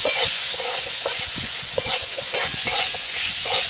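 Potato wedges sizzling in hot mustard oil in a metal kadai, with a metal spatula scraping and clinking against the pan several times a second as they are stirred.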